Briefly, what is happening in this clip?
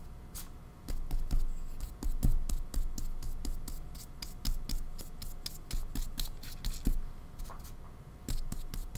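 Flat paintbrush dabbing and scraping acrylic paint onto paper in short strokes: a dry, uneven scratching made of many small taps and scrapes.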